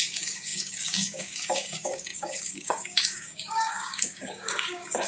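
Shrimp sizzling as they fry in ghee and garlic in a non-stick pan, a steady hiss with a wooden spatula scraping and clicking against the pan as they are stirred, the sign of them crisping in hot fat.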